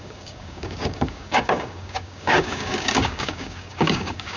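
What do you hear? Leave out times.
Irregular clicks and knocks from the blend door inside a Ford Crown Victoria's HVAC heater box, the sign of a failing blend door.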